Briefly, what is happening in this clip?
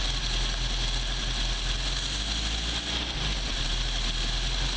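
1979 Toyota pickup's 20R 2.2-litre four-cylinder engine idling steadily, heard close at its carburetor.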